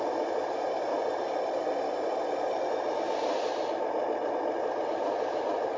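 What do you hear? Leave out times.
Remote-control 12-wheel dump truck's motor and gearing running with a steady whirring rattle.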